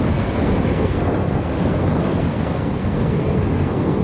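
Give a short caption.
Double-stack intermodal freight cars rolling past over a railway bridge: a steady rumble of wheels on rail, mixed with wind buffeting the microphone.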